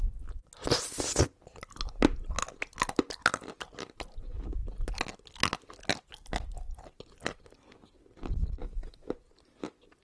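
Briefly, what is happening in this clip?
Close-miked chewing of soft, wet white chalk paste: crackling, crunching bites and moist mouth sounds.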